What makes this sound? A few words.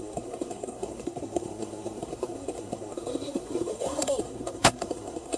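dirt bike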